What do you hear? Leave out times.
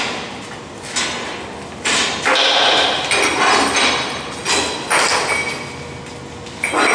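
Metalworking on a sheet-steel box.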